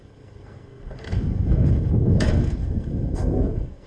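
Loud, irregular low rumbling and rustling on the camera's microphone, starting about a second in and cutting off suddenly near the end, with a sharp click about halfway through. It is the buffeting and handling noise of a body-worn camera as its wearer steps out through a doorway.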